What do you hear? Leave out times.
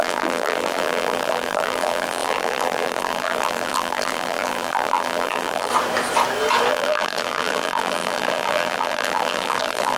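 Shar-Pei puppy chewing raw chicken ribs: irregular wet crunches and sharp clicks of bone between its teeth.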